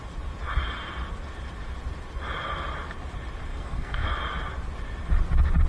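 A cyclist breathing hard while climbing a steep hill, with three heavy breaths about two seconds apart. Under them is a steady low rumble of wind and road noise on the helmet microphone, which gets louder near the end.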